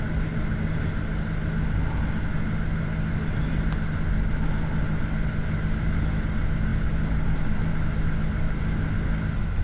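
Steady mechanical hum of a running motor with a low rumble beneath it; the hum stops about nine seconds in.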